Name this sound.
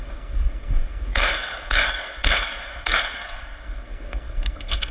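shotgun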